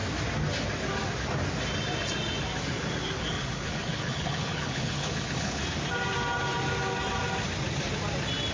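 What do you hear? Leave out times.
SUV engine idling steadily under the chatter of a small crowd, with a few sharp thumps.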